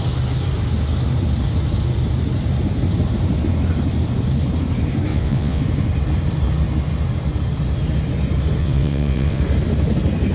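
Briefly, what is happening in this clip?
A freight train's boxcars, tank cars and covered hoppers rolling past close by: a steady, loud rumble of steel wheels on the rails, with clacking from the wheels.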